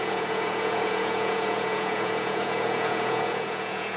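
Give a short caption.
CNC wood lathe running: the spindle motor hums steadily with a whine while the homemade cutter turns a spinning wood blank.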